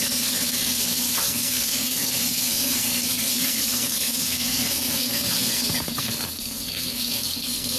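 Tap water pouring in a steady stream onto a small plastic water-wheel turbine, splashing off its spinning blades onto a wet tabletop.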